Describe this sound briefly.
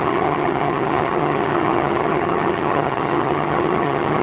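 Inside an MTR M-Train electric multiple unit car while it runs: a loud, steady rumble of wheels and running gear.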